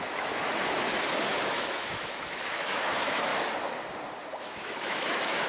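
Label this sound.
waves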